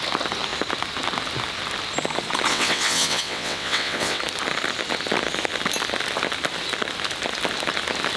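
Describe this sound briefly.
Heavy rain falling steadily, a dense hiss full of close, sharp drop hits.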